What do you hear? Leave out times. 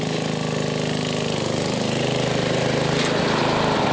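MTD riding mower engine running steadily and loudly as the mower is driven across the lawn in hard launches, its pitch shifting a little now and then.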